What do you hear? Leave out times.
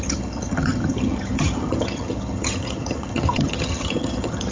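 Close-miked eating: chewing, biting and wet mouth sounds with scattered sharp clicks and crunches.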